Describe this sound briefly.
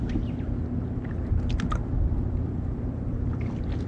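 A steady low hum with scattered light clicks and knocks from fishing tackle and bait being handled in a small boat.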